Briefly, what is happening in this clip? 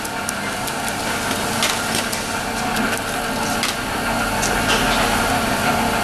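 Plastic-box gluing machine running: a steady motor and roller hum with frequent irregular light clicks as the plastic box blanks feed through.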